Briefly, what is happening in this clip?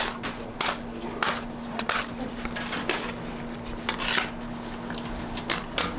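Metal candy scraper knocking and scraping on a marble slab and its steel edge bars while hot molasses candy is folded over: a run of irregular sharp clicks and a few short scrapes, over a steady low hum.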